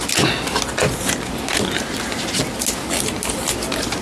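Panini Select trading cards being flipped through by hand: several short, crisp snaps and slides of card against card, the loudest about a third of a second in.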